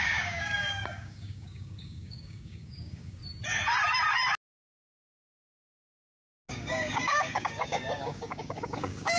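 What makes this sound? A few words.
rooster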